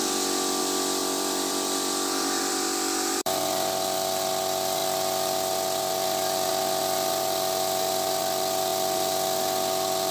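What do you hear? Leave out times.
Air compressor running steadily, feeding a paint spray gun on a hose, with the hiss of the spraying air over the motor's drone.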